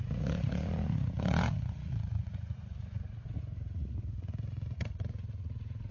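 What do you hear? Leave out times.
Yamaha Raptor 700 sport ATV's single-cylinder four-stroke engine revving hard and easing off again and again as the quad is ridden up and over sand hills, its pitch climbing and dropping with each burst of throttle.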